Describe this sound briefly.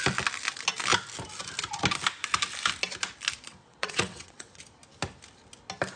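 Wooden spoon tossing broccoli florets in a metal pot.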